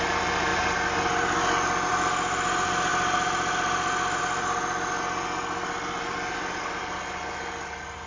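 Inboard marine engine of a 1987 Sea Ray 340 Sundancer idling steadily, heard with the engine hatch open; the sound fades down over the last few seconds.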